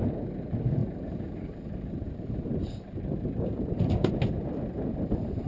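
Steady low rumble of wind and boat noise on an open fishing boat's deck, with a few sharp clicks about four seconds in.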